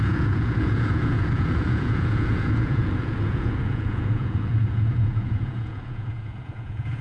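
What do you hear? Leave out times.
Motorcycle engine running under way on the road, heard from the rider's seat.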